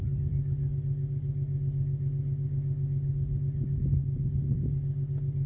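A motor vehicle's engine idling, a steady low hum, with wind rumbling on the microphone.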